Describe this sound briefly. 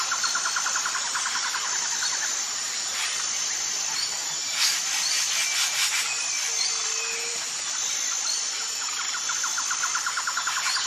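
Outdoor nature ambience: bird chirps and calls over a steady high insect buzz.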